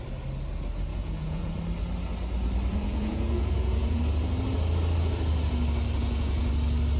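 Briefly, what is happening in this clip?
Mack MR rear-loader garbage truck.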